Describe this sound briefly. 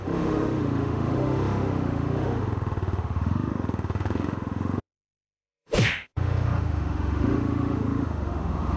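Honda CRF 250F trail bike's single-cylinder four-stroke engine revving up and down under load on a steep, rutted forest trail climb, with the clatter of the bike over rough ground.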